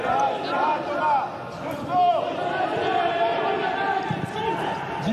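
Players shouting to one another across the pitch, their calls echoing around an empty football stadium, with an occasional thud of the ball being kicked.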